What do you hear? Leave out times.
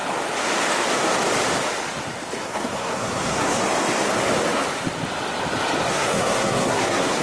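Sea surf washing onto a beach.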